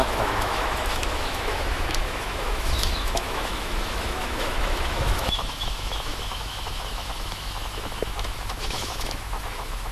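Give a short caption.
Steady low rumble of wind on the microphone outdoors, with scattered light clicks and rustles.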